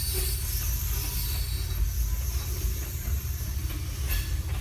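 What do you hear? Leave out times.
Freight train's hopper cars rolling slowly past, steel wheels squealing on the rails over a low rumble.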